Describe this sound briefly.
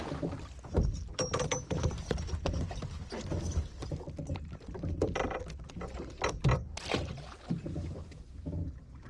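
Knocks and clicks of fishing gear being handled against the hull and deck of a small boat, over a low steady rumble.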